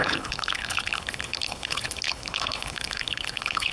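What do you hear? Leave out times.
Brewed coffee dripping and trickling from a pour-over filter cone into a collapsible silicone mug, a quick, uneven patter of drips.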